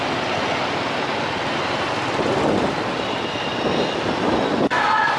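City street traffic dominated by motorbikes: a steady wash of engine and tyre noise, with vehicles passing closer and louder about two and a half and four seconds in. Near the end the sound cuts off abruptly.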